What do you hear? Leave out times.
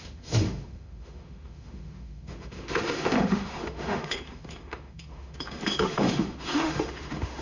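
Cardboard boxes and a foam packing sheet being pulled out of and lifted off an espresso machine: rustling and several dull thumps of boxes.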